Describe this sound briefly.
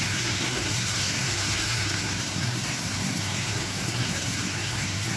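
Sauce poured into a hot frying pan of pork, potatoes and carrots, sizzling steadily over a steady low hum.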